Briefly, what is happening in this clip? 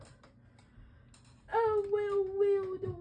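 A boy's wordless voice.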